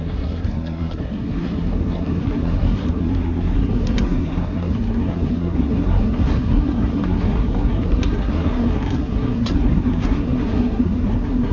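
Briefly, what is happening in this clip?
Toyota Land Cruiser 80 series driving at low steady speed, heard from inside the cabin: a steady engine hum with tyre and road noise.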